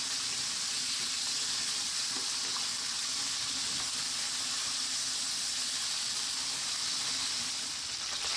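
Chopped bacon frying in sunflower oil in a wok over high heat: a steady, even sizzle.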